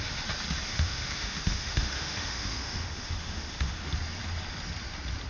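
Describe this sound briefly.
Metal model train running on its track: a steady rolling rumble of wheels on rails with scattered clicks, heard from right behind the coaches as it travels.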